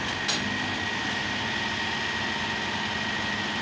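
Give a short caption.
Tracked combine harvester's diesel engine running steadily as the machine creeps down loading ramps, with a steady whine over the drone.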